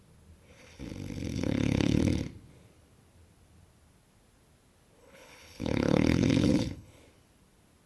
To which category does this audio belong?
Sound effects > Human sounds and actions